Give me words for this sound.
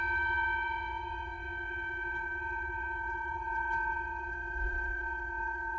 180820 Boxing bell, various rings dings pulses close distant, Soulpepper TORONTO
Various rings and dings from boxing bell.
ring, ding, bell, boxing